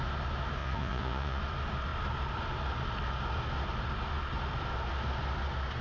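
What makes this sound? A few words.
go-kart engine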